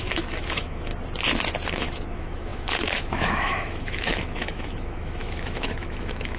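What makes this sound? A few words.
packaging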